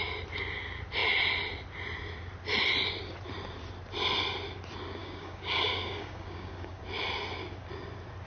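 A child breathing close to the microphone, seven breaths evenly spaced about a second and a half apart.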